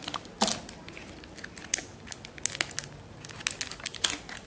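Thin plastic slime packet crinkling and crackling as it is worked open by hand, in an irregular run of sharp little crackles.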